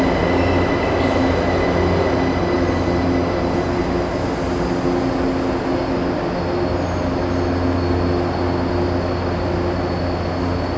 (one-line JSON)
{"title": "Av. Paulista - Bela Vista, São Paulo - SP, 01310-200, Brasil - São Paulos Subway - Consolação", "date": "2018-10-03 13:03:00", "description": "Inside Consolacão Subway station at Paulista Avenue, São Paulo, Brazil. Recorded with TASCAM DR-40 with internal microphones.", "latitude": "-23.56", "longitude": "-46.66", "altitude": "840", "timezone": "America/Sao_Paulo"}